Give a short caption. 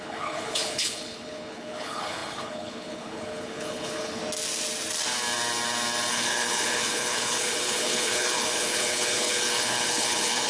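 Two robotic gas-shielded arc welders running at once.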